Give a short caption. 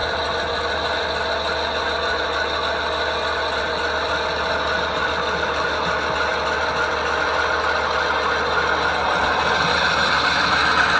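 HO scale model freight train running past, led by a pair of diesel locomotives.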